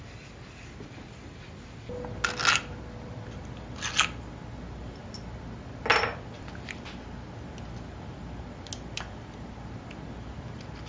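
Plastic air-filter housing and small parts of a Husqvarna 323L trimmer's carburetor clicking and rattling as they are worked loose by hand. A handful of sharp clicks, the loudest about halfway through, then a few faint ticks.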